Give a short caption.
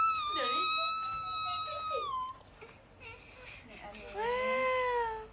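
A young child's voice in two long, high-pitched drawn-out calls.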